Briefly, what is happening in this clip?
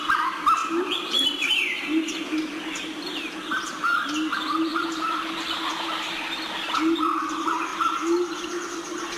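Several birds chirping and calling.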